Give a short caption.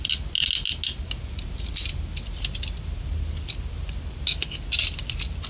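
Hard plastic parts of an SMP GaoKing figure clicking and clacking as they are fitted together and its joints are moved. The clicks come in scattered groups.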